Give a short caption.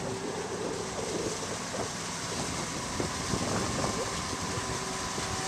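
Aquamarine H5-200 weed harvester running on the water, its side paddle wheels churning and splashing over the steady engine with a whine. It grows louder as it comes close.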